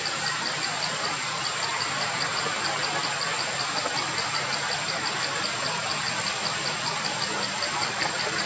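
Steady outdoor background: a constant hiss with a high, unchanging whine and a fast, even pulsing of about five beats a second running through it. No distinct sound from the monkeys stands out.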